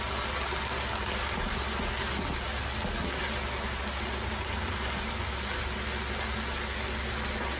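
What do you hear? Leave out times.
Shredded cabbage coleslaw mix frying in a nonstick skillet as it is stirred, with a few sharp clicks of the utensil against the pan.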